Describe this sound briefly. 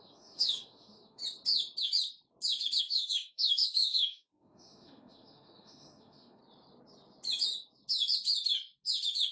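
Caged white-eye (mata puteh) singing.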